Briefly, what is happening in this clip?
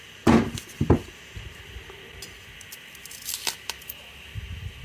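Warm adhesive strip being peeled by hand off the Bose SoundLink Flex's plastic front grille: soft sticky tearing and handling, broken by a few sharp clicks.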